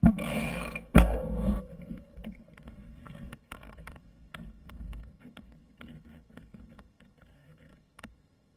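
Handling noise on a GoPro housing mounted on a bike's handlebar: a loud rubbing rush with a sharp knock about half a second in, then scattered clicks and ticks that die away to near silence near the end.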